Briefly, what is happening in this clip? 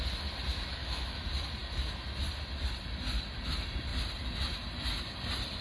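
Freight cars of a manifest train rolling past close by: steady rumble and clatter of steel wheels on the rails.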